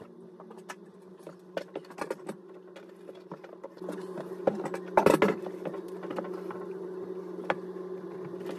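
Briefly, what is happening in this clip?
Cordless power tool working on timber stud work to take it out.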